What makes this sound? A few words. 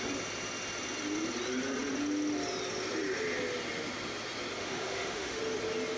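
audio loop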